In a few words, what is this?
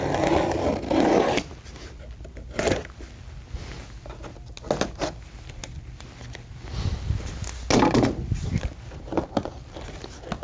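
cardboard box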